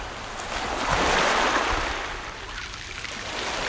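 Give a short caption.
Sea waves breaking and washing on the shore.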